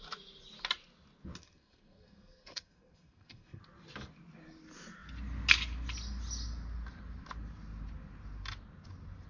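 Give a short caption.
Light clicks and knocks of a plastic tailgate handle assembly being handled and offered up to a car's boot lid.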